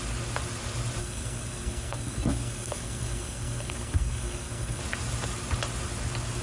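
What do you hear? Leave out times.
Food sizzling steadily in a frying pan, with a utensil knocking and scraping against the pan as it is stirred.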